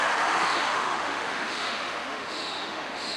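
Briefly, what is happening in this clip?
Outdoor street ambience: birds chirping in short, repeated high notes over a steady background hum.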